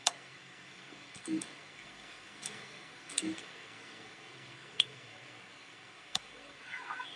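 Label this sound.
mouse and keyboard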